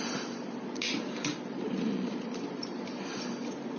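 Light handling noise of wires being fitted to a plastic modular switch terminal: two sharp clicks about a second in and half a second apart, then a few faint ticks.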